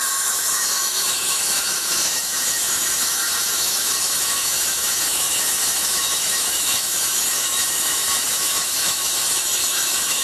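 Kobalt 24-volt 6-1/2-inch cordless circular saw running steadily under load as it cuts along a sheet of OSB.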